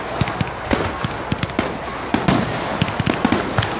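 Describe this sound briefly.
Aerial fireworks exploding.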